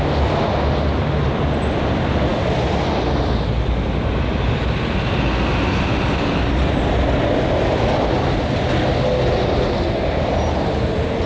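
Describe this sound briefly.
Melbourne B2-class articulated electric tram running toward the listener on its rails, its motors and steel wheels sounding over a steady traffic rumble.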